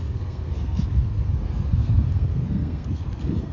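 Wind buffeting the microphone: an uneven low rumble that swells and fades.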